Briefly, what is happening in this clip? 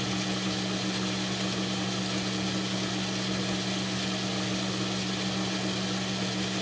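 Metal lathe running at a steady speed, its motor and gearing giving a steady hum.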